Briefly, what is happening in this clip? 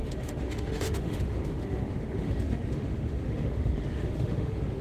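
Automatic car wash working over the car, heard from inside the cabin.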